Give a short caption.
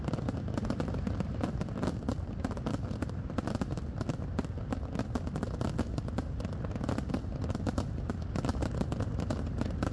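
Fireworks display.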